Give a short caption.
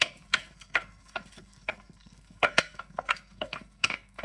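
A wooden spoon knocking and scraping against a plastic food processor bowl.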